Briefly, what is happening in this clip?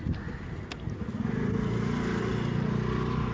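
Crows cawing over a low, steady rumble.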